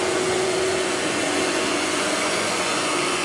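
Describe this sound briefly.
A large electric blower runs steadily in the workshop: an even rush of air with a steady motor hum over it.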